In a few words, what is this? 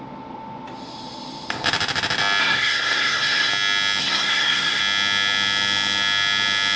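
TIG welder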